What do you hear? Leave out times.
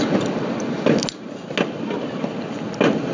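Fireworks going off in a finale.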